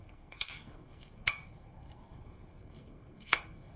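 Metal spoon clicking against a ceramic dish while stirring raw shrimp in their marinade: a few sharp clicks with faint handling in between, the loudest about three and a half seconds in.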